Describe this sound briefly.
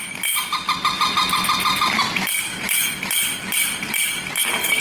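Wind-up toy monkey clashing its small cymbals together in a rapid, steady rhythm.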